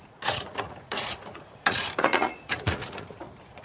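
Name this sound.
ratchet wrench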